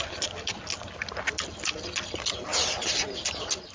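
Close-miked wet chewing and lip smacking of oily mutton fat: a run of irregular sharp clicks, several a second.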